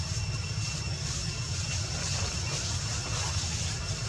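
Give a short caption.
Steady outdoor background noise: a continuous low rumble under a high, faintly pulsing whine.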